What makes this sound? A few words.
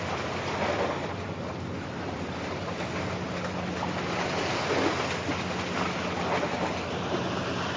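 waves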